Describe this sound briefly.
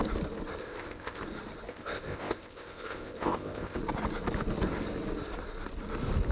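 Mountain bike descending a dirt trail: knobbly tyres rolling and skidding over dirt and roots, with the bike rattling over the bumps.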